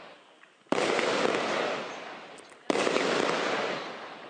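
A 50-shot 1.3G firework barrage cake firing: two sharp shots about two seconds apart, each bang trailing off over about two seconds.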